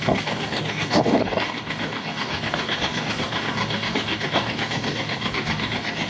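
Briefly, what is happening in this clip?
Sailboat's freshly rebuilt inboard engine running steadily at low revs with a fast, even pulse.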